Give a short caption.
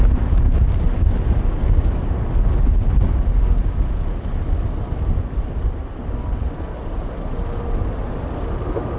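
Jet airliner engines running.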